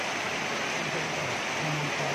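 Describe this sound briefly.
Heavy tropical downpour: a steady, even hiss of rain falling on roofs and the ground, with runoff pouring off the roof edges.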